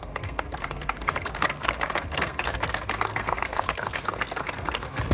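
Audience applauding, many hands clapping densely together.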